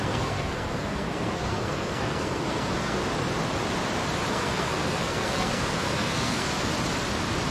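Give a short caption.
Ocean surf breaking and washing over shallow sand: a steady rushing noise, with wind buffeting the microphone.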